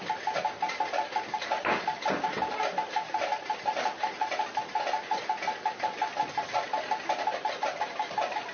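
A fast, steady pulsing at a mid pitch, about six pulses a second, from an unseen source. Paper cutouts and an exercise book being handled, with a sharper rustle about one and a half seconds in.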